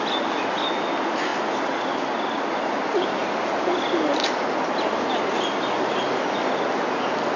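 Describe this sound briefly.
Outdoor ambience: a steady, even rumble of distant noise with scattered faint high chirps.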